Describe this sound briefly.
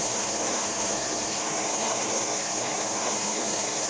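Heavy rain pouring steadily onto palms and trees, a dense even hiss.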